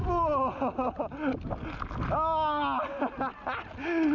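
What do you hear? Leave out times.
Wind rushing over the microphone and tyre rumble from a mountain bike riding fast down a dirt trail.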